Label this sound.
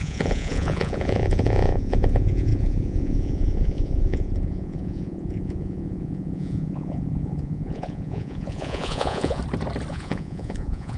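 trolling motor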